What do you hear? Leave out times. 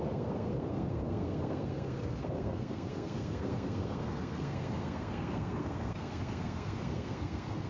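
Steady wind rumbling on the microphone over the continuous wash of ocean surf breaking on a sandy beach.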